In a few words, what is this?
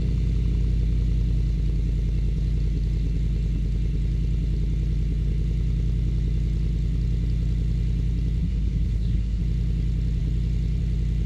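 truck exhaust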